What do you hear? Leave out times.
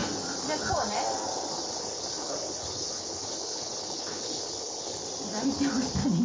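A steady high hiss.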